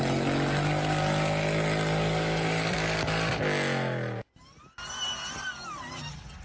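Off-road SUV engine revving hard and held at high revs while its tyres spin and churn through deep mud, cut off suddenly about four and a half seconds in. A quieter vehicle sound follows, with a high whine sliding up and down.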